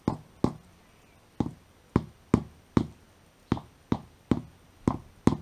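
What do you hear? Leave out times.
Rubber mallet tapping concrete paving blocks to seat them level in their sand bed.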